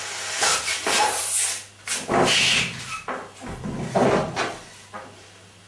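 Latex balloon being blown up by mouth: several gusty breaths, each about half a second to a second long, with sharp intakes of breath in between.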